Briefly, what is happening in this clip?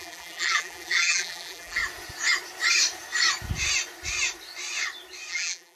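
Parrot squawking.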